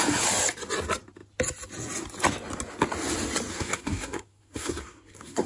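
Cardboard mailer box being opened by hand: cardboard scraping and rubbing as the tuck-in lid is worked free and folded back, with a few light taps, quieter near the end.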